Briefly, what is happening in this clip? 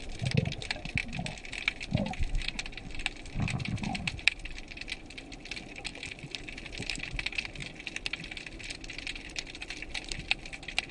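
Underwater sound picked up by a submerged camera: a steady crackling hiss dense with fine ticks, broken by a few sharp knocks and by low rushing surges of water and movement against the camera.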